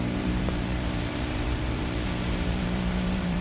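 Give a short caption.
Steady tape hiss with a constant electrical hum from an old home-video recording.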